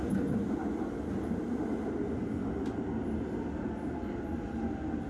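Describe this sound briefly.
Docklands Light Railway train running, heard from inside the car: a steady rumble of wheels on the track with a motor whine that slowly falls in pitch as the train slows into a station.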